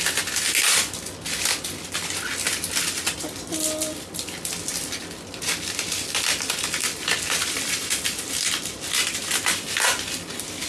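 Plastic bubble wrap crinkling and rustling in the hands as a small package is unwrapped, with irregular sharp crackles, the loudest about half a second in and again near the end.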